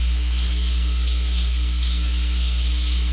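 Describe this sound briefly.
A few faint computer mouse clicks over a steady low electrical hum from the recording setup.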